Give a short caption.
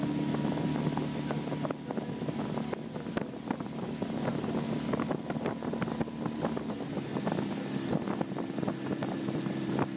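Outboard motor of a boat pacing the rowers, running steadily with an even drone.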